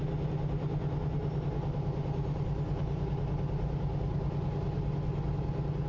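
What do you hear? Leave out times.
Semi truck's diesel engine running steadily at highway cruising speed, a constant low drone with road noise, heard from inside the cab.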